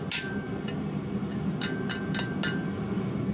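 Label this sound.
blacksmith hammer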